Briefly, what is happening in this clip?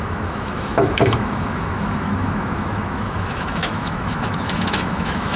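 Handling of engine parts on a workbench.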